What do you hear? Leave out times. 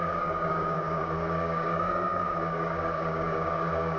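Blade 350 QX quadcopter's electric motors and propellers running in flight, picked up by the camera mounted on the drone.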